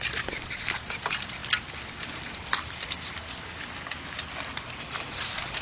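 An adult Rottweiler and Rottweiler puppies moving about and eating kibble, heard as many light, scattered crackles and rustles over a steady hiss.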